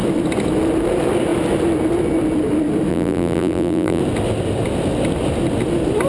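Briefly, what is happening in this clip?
Steady rush of wind over the microphone of a camera mounted on a hang glider in flight, with a continuous whistling tone that wavers slightly in pitch.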